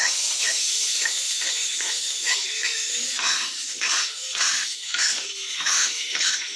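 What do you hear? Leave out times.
Metal spatula scraping ground spice paste around and out of a stone mortar.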